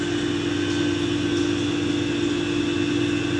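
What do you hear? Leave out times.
A steady machine hum with a strong low tone that holds unchanged throughout, with a few faint clicks.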